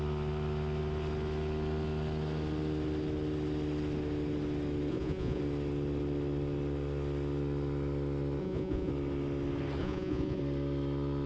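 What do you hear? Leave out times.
Amigo Rocky 125 CT70-clone mini bike's 125 cc single-cylinder engine running steadily through an aftermarket pit-bike exhaust, its pitch drifting slightly up and down.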